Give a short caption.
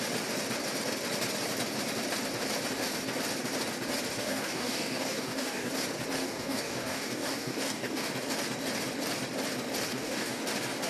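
Steady rolling noise of a rail vehicle running along the track, unchanging throughout.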